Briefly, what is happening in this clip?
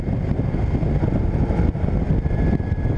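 Motorcycle engine running steadily while riding at road speed, mixed with wind rush and road noise on the bike-mounted camera's microphone, with a faint whine that shifts slightly in pitch.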